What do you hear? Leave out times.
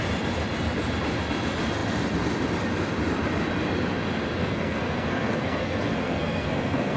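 Cars of a CSX freight train (boxcars, covered hoppers and tank cars) rolling past, their steel wheels running steadily on the rails.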